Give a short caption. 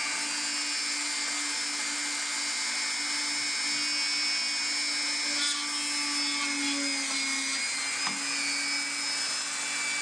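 Dremel rotary tool in a drill press stand running continuously at high speed with a steady whine. It drills holes through small pieces of cured polymer clay, and its pitch wavers briefly a few times as the bit is pressed into a piece.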